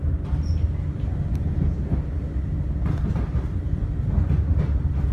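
Passenger train running, heard from on board: a steady low rumble with several sharp clacks from the wheels on the rails.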